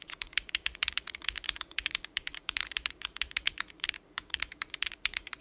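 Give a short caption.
Mechanical keyboard typing on an Akko ACR Pro Alice Plus: gasket-mounted, polycarbonate plate, lubed Akko Crystal switches and ASA-profile keycaps.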